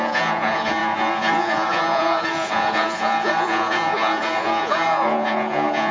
June 2012 Street performer on water front.
17 June 2012, ~18:00